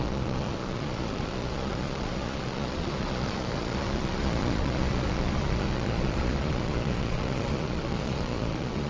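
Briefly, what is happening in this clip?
Heavy winter storm surf breaking on a beach break: a steady, unbroken rush of crashing waves and whitewater.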